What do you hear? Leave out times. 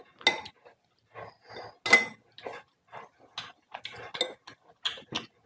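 Close-up wet eating sounds: lips smacking and chewing on soft beef trotter meat, made up of many short sharp clicks. Fingers pick through the curry in a ceramic bowl, with a few light clinks against it.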